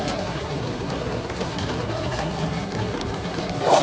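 Car engine idling, a steady low hum heard from inside the closed cabin.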